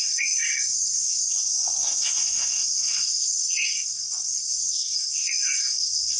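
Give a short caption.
Steady high-pitched drone of an insect chorus, with a few short bird chirps scattered through it.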